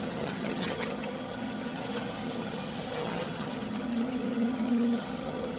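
Volvo EC380D excavator heard from inside the cab: its diesel engine and hydraulics running with a steady drone and whine. It swells louder for about a second two-thirds of the way through, then drops back, with a few faint knocks near the start.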